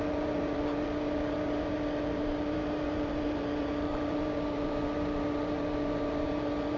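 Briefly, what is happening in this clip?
Steady hum of a small motor, a few fixed tones held over a soft hiss, unchanging throughout.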